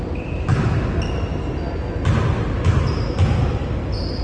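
A basketball bouncing during play, a few separate bounces at an uneven pace, with short high squeaks between them.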